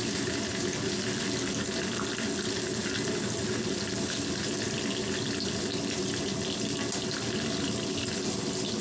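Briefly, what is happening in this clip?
Hotteok frying in a flat griddle tray of shallow oil: a steady sizzle, with a few sharp clicks.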